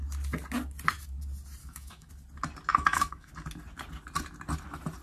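Electrical insulation tape being wrapped around a wired switch connector, with scattered small clicks and crackles of tape and fingers handling the wires, over a steady low hum.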